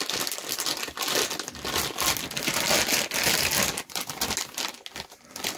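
Plastic packaging of a vacuum-packed item crinkling and rustling as it is handled and opened, busiest in the middle of the stretch.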